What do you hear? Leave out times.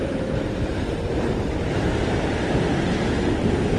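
Ocean surf surging and breaking over a rock ledge, a steady wash of water that swells and eases, with wind buffeting the microphone.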